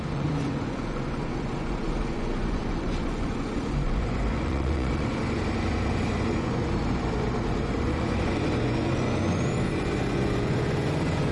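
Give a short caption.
Dennis Trident 2 double-decker bus running, heard on board: steady diesel engine and drivetrain rumble.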